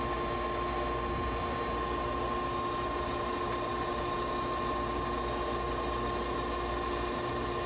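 Okamoto 1632 DX hydraulic surface grinder running: its grinding-wheel spindle and hydraulic system give a steady hum with a steady whine on top. A short click comes about seven and a half seconds in.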